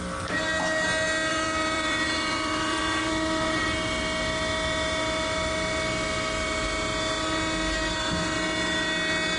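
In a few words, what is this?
surface grinder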